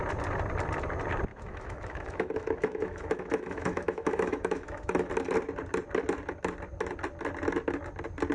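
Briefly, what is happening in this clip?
Many glass marbles rolling down carved wooden tracks, clicking against each other and the wood in a dense, rapid clatter. The sound changes abruptly in tone several times.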